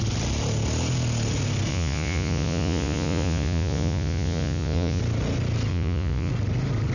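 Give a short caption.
Several motorcycle engines running close by, with revs rising a few times as bikes pull away; loud throughout.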